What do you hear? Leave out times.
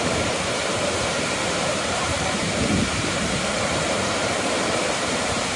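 Steady rushing of several waterfalls pouring over mossy ledges into a pool, an even roar of falling water with no breaks.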